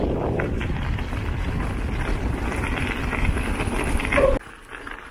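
Mountain e-bike riding on a gravel forest road, with a steady rumble of tyres rolling over the gravel. It drops off sharply about four seconds in, as the bike slows to a stop.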